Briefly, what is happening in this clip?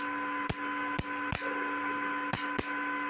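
ECO-250 IGBT inverter welding machine's output being sparked.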